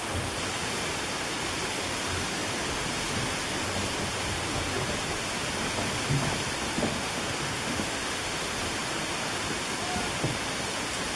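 Waterfall partly frozen into a curtain of ice, water still pouring down its open middle: a steady, even rush of falling water. A couple of brief low thumps come about six and ten seconds in.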